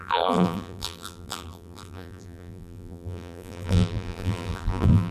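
People chewing soft, sticky dried prunes, with wet mouth clicks close to the microphone. There is a short falling voice sound about half a second in, and a few low knocks near the end.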